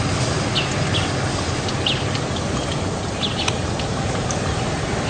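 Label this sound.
chirps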